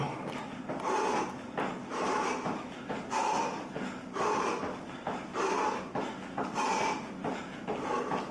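A man breathing hard and heavily, about one loud breath a second, panting as he recovers after a set of lunges with dumbbell curls.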